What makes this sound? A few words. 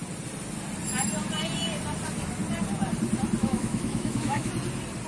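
traffic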